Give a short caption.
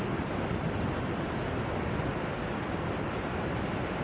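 Ocean surf breaking and washing in over a shallow sandy beach, a steady, unbroken rush of water.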